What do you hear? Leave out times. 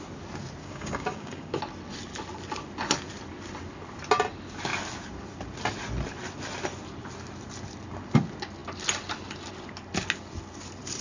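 Rustling and crinkling of flower stems and leaves being handled and pushed into a vase arrangement, with irregular light taps and clicks throughout.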